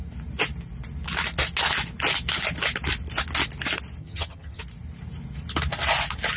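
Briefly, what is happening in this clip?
Plastic instant-noodle packet crinkling and crackling as it is squeezed and handled.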